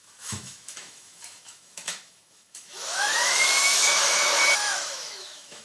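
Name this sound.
vacuum cleaner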